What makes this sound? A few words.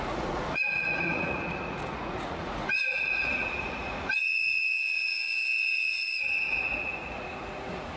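freight train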